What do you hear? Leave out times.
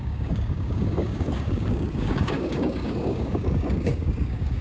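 Heavy diesel engine of earthmoving machinery running steadily with a low rumble, with scattered clanks and rattles over it.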